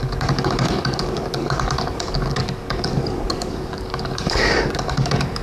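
Typing on a laptop keyboard: faint, quick, irregular key clicks as terminal commands are entered, with a short soft rush of noise a little before the end.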